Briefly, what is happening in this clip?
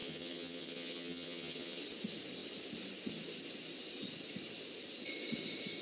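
Tropical forest at night: a steady, high insect chorus over a low background rumble.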